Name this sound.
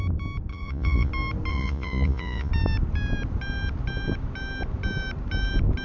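variometer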